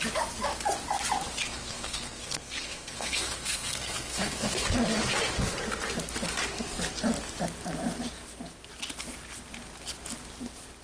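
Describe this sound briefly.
Young Stabyhoun puppies making many short whimpers and grunts as they explore, over the crinkle and scratch of their paws on a plastic tarp.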